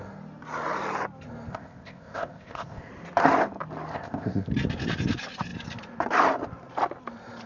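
Trowel scraping tile adhesive onto the back of a cut stone riser, several short scrapes a second or two apart.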